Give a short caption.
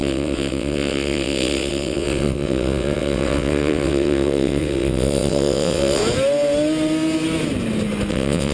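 Yamaha sport quad ATV engine running under throttle, heard close up from on the machine.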